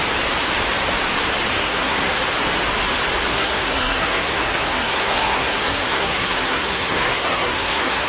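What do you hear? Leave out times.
Shallow waterfall cascade rushing steadily over rock steps, a constant, even wash of water noise.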